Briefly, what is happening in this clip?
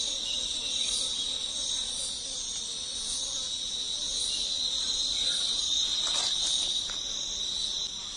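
Steady high-pitched chorus of forest insects.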